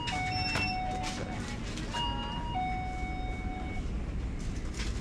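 A two-note chime, a high tone falling to a lower one, sounds twice about two seconds apart, over steady low road and wind rumble.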